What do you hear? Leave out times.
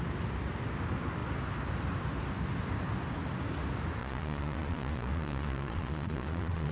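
Wind buffeting the microphone: a steady hiss with an uneven low rumble.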